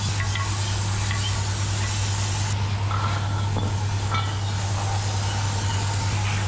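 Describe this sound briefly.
A machine running steadily: a constant low hum under a continuous hiss.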